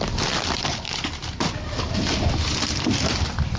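USPS Priority Mail mailer envelopes crinkling and rustling in uneven bursts as they are handled and sorted, with a sharp tap about one and a half seconds in.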